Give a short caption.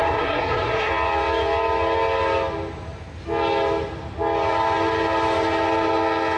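Norfolk Southern freight locomotive horn sounding the grade-crossing signal.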